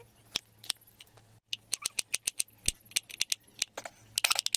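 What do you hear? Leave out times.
Knife chopping onions and green chillies on a wooden cutting board.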